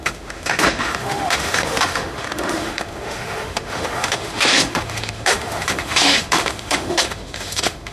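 Freestyle skateboard tricks on flat concrete: an irregular run of sharp clacks as the board and its wheels strike the ground, the loudest about a second in, with short stretches of wheels rolling and scraping between.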